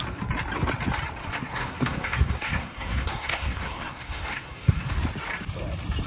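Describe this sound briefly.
Horse hooves clopping on grass and soft ground as a harnessed pony pulls a cart, over a low rumble of wind on the microphone.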